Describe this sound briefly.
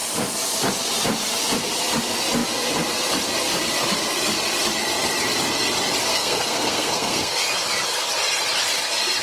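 Southern Railway S15-class steam locomotive No. 847 moving slowly.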